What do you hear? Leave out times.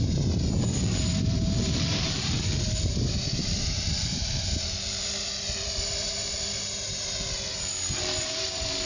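An HK 450 electric RC helicopter in flight: a steady high motor and rotor whine. As the helicopter moves about, the whine sweeps up and down in a wavering, phasing way.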